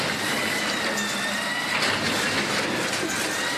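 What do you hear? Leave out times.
Kobelco hydraulic excavator demolishing a concrete building: its engine and hydraulics run under load with a high whine that wavers slightly in pitch, over repeated crashing and crumbling of broken concrete and masonry.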